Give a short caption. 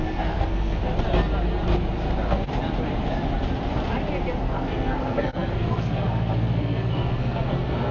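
Engine hum and road noise of a moving bus heard from inside the cabin.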